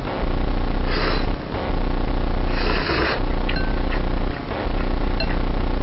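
A person slurping thin ramen noodles in tonkotsu broth with chopsticks: two short slurps, about a second and a half apart, then a couple of light clicks of the chopsticks against the ceramic bowl.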